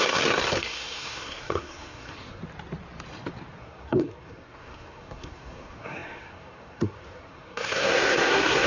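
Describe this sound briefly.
Firewood being worked with a hand saw: a short stretch of rough sawing noise, three sharp wooden knocks as pieces are handled.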